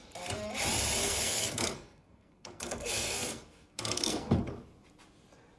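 Makita cordless impact driver with a half-inch socket backing off the tension nut on a garage door opener rail, slackening the drive cable: two runs of about a second each, then a shorter, quieter one.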